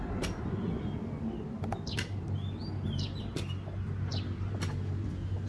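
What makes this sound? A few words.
hoe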